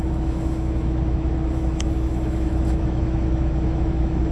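Semi-truck's diesel engine idling steadily while parked, heard from inside the cab, with a faint click about two seconds in.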